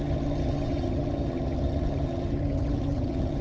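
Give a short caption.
John Deere 1025R compact tractor's three-cylinder diesel engine running steadily.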